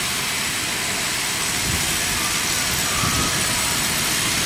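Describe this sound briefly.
Trains running on the line, heard as an even rumble and hiss.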